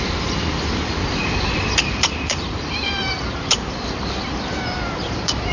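A hungry domestic cat meowing about three times, the last call the loudest, begging for food. A few sharp clicks are heard between the meows.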